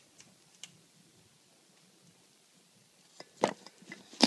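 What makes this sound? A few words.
popcorn bag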